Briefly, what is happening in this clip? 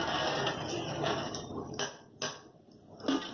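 Large metal frying skimmer knocking and scraping against an iron kadai as a load of fried onion pakoda is lifted and drained over the pan, with hot oil sizzling in between. There are several sharp knocks.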